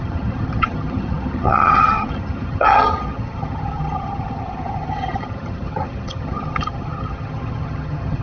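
A man's short wordless vocal sounds, a brief 'mm' around one and a half seconds in and a louder grunt-like sound about two and a half seconds in, while he sips hot chocolate from a paper cup. A faint steady low rumble lies underneath.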